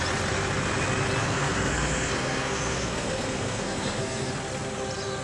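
Vehicles driving past on a paved road, an off-road 4x4 and then a pickup truck, with engine and tyre noise. The low engine rumble fades about three seconds in.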